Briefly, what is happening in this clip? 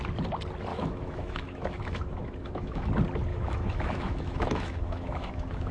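Wind buffeting the microphone on a kayak, with water lapping against the hull and many irregular small knocks and splashes.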